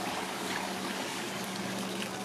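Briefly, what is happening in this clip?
Steady hum of kitchen machinery under an even rushing, water-like noise, with a few knocks and clatters.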